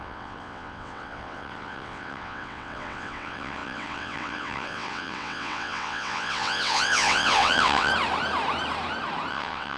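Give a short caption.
Emergency vehicle siren with a fast rising-and-falling wail.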